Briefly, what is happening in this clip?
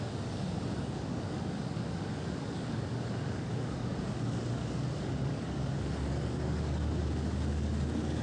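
Steady low rumble of city traffic heard from high above the streets.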